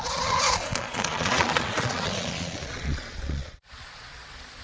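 Wind buffeting the microphone over the distant whine of a twin-brushless RC racing catamaran running fast across a lake. The sound cuts off abruptly near the end and gives way to much quieter outdoor ambience.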